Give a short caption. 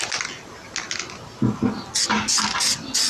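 Aerosol spray paint can: the mixing ball rattles in a run of sharp clicks as the can is shaken, and the paint comes out in several hisses.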